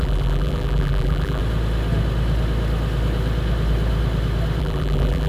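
Rigid inflatable boat's engine running steadily as the boat cruises slowly, a constant low drone.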